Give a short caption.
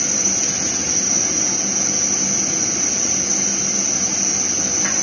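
Steady hiss from a portable gas-cartridge burner running under a pot, with a faint low hum and a faint click or two.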